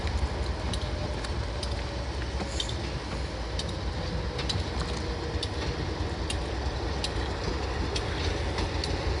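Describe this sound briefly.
Adirondack Scenic Railroad diesel locomotive No. 1845 running with a steady low rumble while shunting passenger cars around the yard. Scattered light clicks sound throughout.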